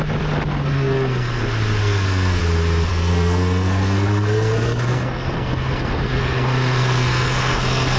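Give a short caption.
Nissan Note Nismo S's four-cylinder engine through its stock stainless-steel exhaust while driving, its note rising and falling repeatedly as the revs climb and drop.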